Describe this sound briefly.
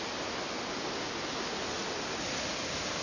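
Heavy ocean surf surging and breaking in a narrow rocky inlet: a steady, dense rush of churning white water that swells slightly now and then as waves crash against the rock walls.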